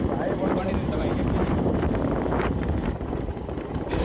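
Motorcycle running with wind on the microphone, a steady low rumble. A faint, muffled voice shows through it in the first half.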